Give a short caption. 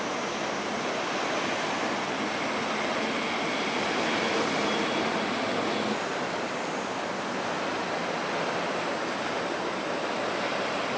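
Steady rushing and splashing of open water, an even noise without any tone.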